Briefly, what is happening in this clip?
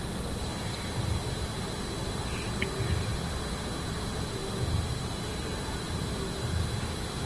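A loud, steady rushing noise that does not change at all, with a faint high-pitched whine running over it.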